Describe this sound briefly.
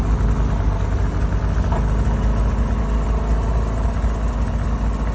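2024 Arctic Cat Catalyst snowmobile's two-stroke engine idling steadily.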